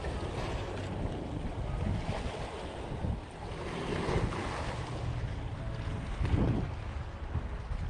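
Small waves washing against a rocky shoreline and seawall, with wind buffeting the microphone in a steady low rumble.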